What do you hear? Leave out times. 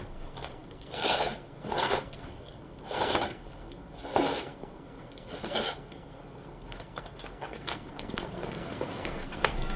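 Close-miked mouth sounds of someone eating udon noodles. Soft hissy stretches come first.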